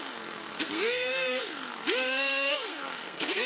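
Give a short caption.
Gas-powered pole saw revving up again and again as it cuts tree limbs.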